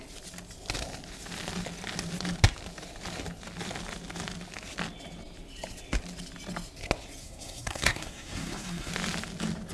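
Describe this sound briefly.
Hands crumbling and squeezing loose, dusty reformed gym chalk powder with small crumbly chunks.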